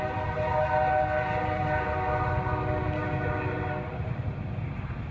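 Freight locomotive horn held in one long blast that stops about three and a half seconds in, over the low rumble of the freight train rolling past.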